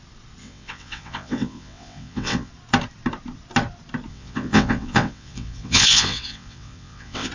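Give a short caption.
Handling noise from a cassette deck being taken apart: scattered clicks, taps and knocks of hands and tools on the metal chassis and plastic parts.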